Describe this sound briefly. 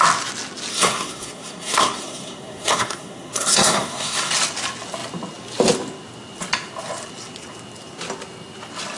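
Kitchen knife chopping bok choy on a cutting board.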